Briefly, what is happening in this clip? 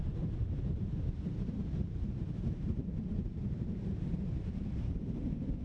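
Strong wind buffeting the microphone in a steady low rumble, over rough surf breaking on the beach, both whipped up by an approaching hurricane.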